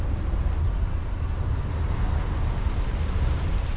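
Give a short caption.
Steady low rumble of a Scania multi-axle coach cruising at speed, heard from the driver's cabin: engine drone mixed with tyre and road noise on a wet road.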